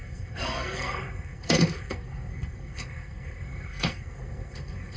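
A bird striking and pecking at the house's window: a sharp loud knock about one and a half seconds in and a smaller one a couple of seconds later, with faint taps between and a brief rustle just before the first knock.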